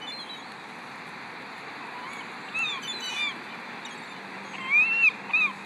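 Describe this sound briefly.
Seagulls calling over a steady outdoor hiss.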